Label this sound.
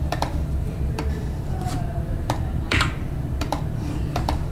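computer keyboard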